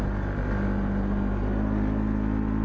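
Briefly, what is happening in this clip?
Motorcycle engine running steadily as the bike rides along at cruising speed, heard from the rider's seat.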